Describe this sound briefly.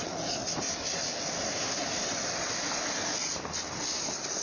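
Skateboard rolling fast downhill on asphalt: a loud, steady rush of wheel and wind noise.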